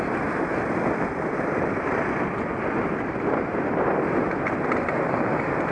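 Steady wind rush over the microphone of a camera on a moving bicycle, with road noise beneath.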